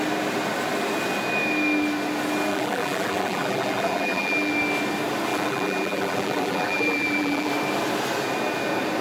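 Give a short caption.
Carpet-cleaning machine's motor running steadily.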